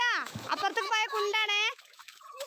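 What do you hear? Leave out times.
Children's voices calling and shouting, with splashes of water.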